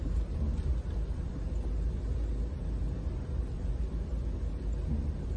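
Steady low rumble of a car driving on a snow-covered road, heard from inside the cabin. It cuts off abruptly near the end.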